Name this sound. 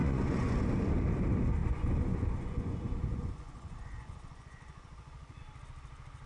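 motorcycle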